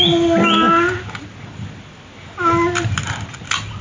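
A baby's high-pitched vocalising: one sound about a second long at the start and a shorter one a little before the end, then a few sharp crunches as it bites into a cracker.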